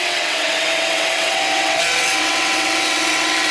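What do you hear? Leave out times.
Ozito 2000-watt planer thicknesser running with a loud, steady motor whine while boards of old beehive-box timber are fed through and planed, the pitch shifting several times as boards go into and out of the cutter.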